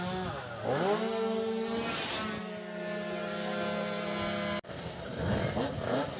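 A small racing scooter engine revving. Its pitch sweeps up twice, then holds steady at high revs for about three seconds before cutting off suddenly about four and a half seconds in.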